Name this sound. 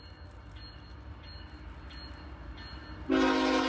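train horn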